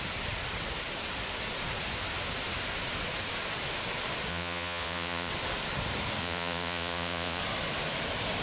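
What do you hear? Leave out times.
Saluopa waterfall's water pouring down: a steady, unbroken rushing roar.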